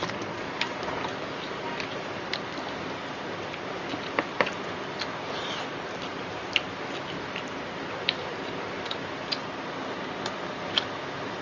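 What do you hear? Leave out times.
Close-miked eating sounds of a person eating rice and chicken curry by hand: wet chewing with scattered mouth clicks and smacks.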